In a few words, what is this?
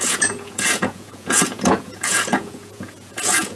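ratchet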